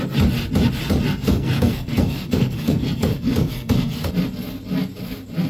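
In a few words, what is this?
handsaw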